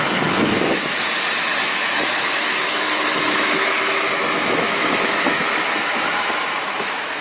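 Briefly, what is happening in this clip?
SA134 diesel railbuses running slowly on the track, engine and wheel noise with a few faint knocks.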